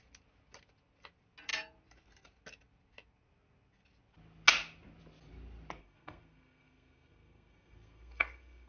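Light clicks and taps of thin laser-cut plywood pieces being lifted off a laser engraver's steel bed. Then a sharp knock as a plywood template is set down on a wooden workbench, followed by a few softer knocks and one more firm knock near the end.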